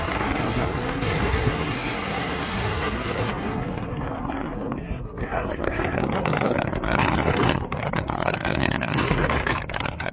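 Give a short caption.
Loud wind buffeting the microphone of a camera carried on a tandem paraglider in flight.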